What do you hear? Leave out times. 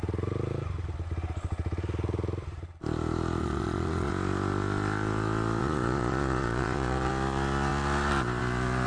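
Yamaha R15 V4's single-cylinder engine breathing through an aftermarket exhaust.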